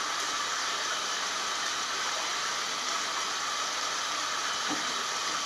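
Steady rushing hiss of water running into a bathtub, even throughout.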